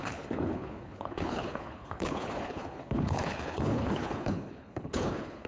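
Firecrackers going off: a rapid, uneven series of sharp bangs and crackling pops that starts suddenly, with the loudest crack about three seconds in.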